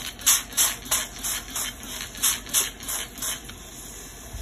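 Trigger spray bottle misting water onto a scored sourdough loaf in a Dutch oven: a quick run of about a dozen short hissing squirts, about three a second, stopping about three and a half seconds in.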